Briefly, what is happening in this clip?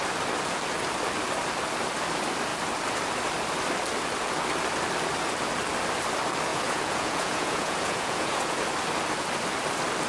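Steady rain falling, an even hiss with no change in strength.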